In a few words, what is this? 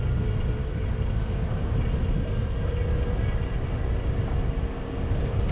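motor scooter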